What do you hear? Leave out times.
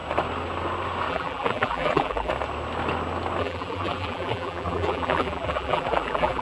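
Inside an off-road vehicle crawling along a muddy rutted track: a low, steady engine hum under a constant wet crackling patter of tyres churning through mud and mud spattering the body.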